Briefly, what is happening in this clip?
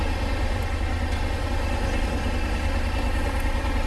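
Motorcycle engine running steadily at low revs under a heavy low rumble.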